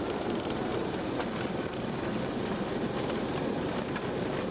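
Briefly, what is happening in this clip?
Small motorized rail draisine travelling along a narrow-gauge track, its small engine running steadily.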